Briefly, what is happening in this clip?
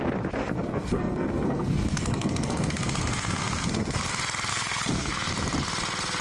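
1947 Clifford Mk1 walk-behind tractor's single-cylinder J.A.P. engine running steadily under load as it pulls a plough through the soil.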